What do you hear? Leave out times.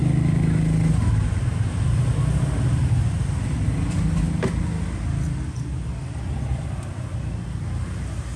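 Road traffic.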